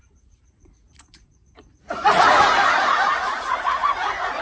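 Laughter, starting suddenly about one and a half seconds in and going on for about three seconds.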